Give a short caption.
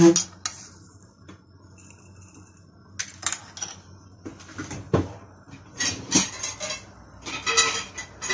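Glass canning jars and metal lids and utensils clinking and knocking in irregular bursts as the filled jars of tomatoes are handled and closed.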